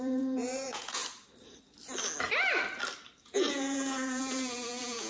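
Wordless humming "mmm" sounds from a person eating: a short steady hum, a brief rising-and-falling "ooh", then a long steady hum of about two seconds. A light click about a second in.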